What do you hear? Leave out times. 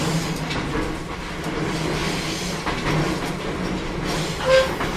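JR East 719 series electric train running, its wheels clicking over rail joints.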